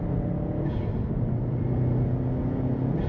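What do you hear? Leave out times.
2018 Subaru STI's turbocharged 2.5-litre flat-four, on a Cobb stage 3 tune, accelerating hard under boost, heard from inside the cabin. The engine note climbs, drops at gear changes and climbs again. It pulls without bucking now that the AEM fuel pump's displaced O-ring has been replaced.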